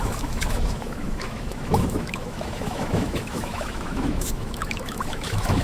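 Water lapping and sloshing against a small fishing boat's hull, with scattered light knocks and clicks of gear on the deck.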